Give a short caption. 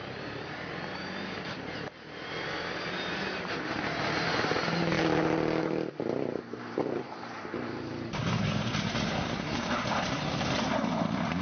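Mitsubishi Lancer Evolution rally car's turbocharged four-cylinder engine revving hard and shifting through the gears at speed, pitch climbing and dropping back again and again, with tyre spray hissing on wet tarmac.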